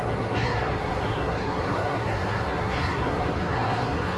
marseille, promenade louis braquier, harbour atmosphere
marseille at the sea, seagullss, a ship passing by hooting
soundmap international - social ambiences and topographic field recordings
France